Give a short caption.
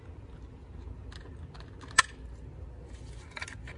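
Caulking gun being worked by hand to push acrylic concrete repair compound out of its tube: irregular sharp clicks and short crackly creaks from the trigger, ratchet and plunger, about a dozen in all.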